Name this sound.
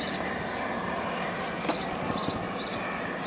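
footsteps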